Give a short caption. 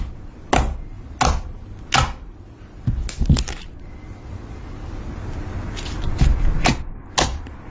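Hands stretching, poking and kneading glossy slime.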